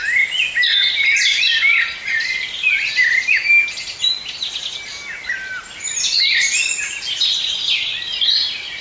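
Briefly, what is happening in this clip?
Outdoor birds chirping and calling: many short, quick notes, some rising and some falling, coming in waves with brief lulls in between.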